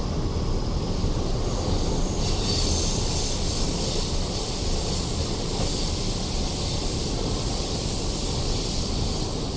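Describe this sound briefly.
MTR Tseung Kwan O Line train heard from inside the car while running between stations: a steady rumble of wheels on rail.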